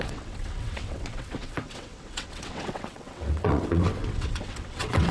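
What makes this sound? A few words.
tent fabric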